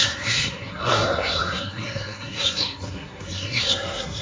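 Small birds chirping in short, scattered calls.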